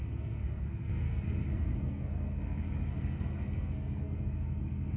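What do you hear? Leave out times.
Cabin noise of a moving train: a steady low rumble of the wheels and running gear with a droning hum.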